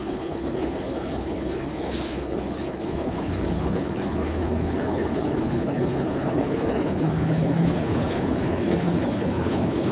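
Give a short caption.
Cabin sound of a 2002 New Flyer D40LF diesel transit bus under way: the Detroit Diesel Series 50 engine and Allison B400R automatic transmission drone steadily, the pitch stepping up and down as the bus speeds up and slows.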